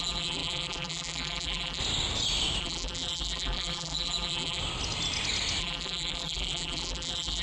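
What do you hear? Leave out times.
Outdoor ambience.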